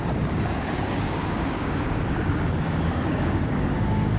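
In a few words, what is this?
traffic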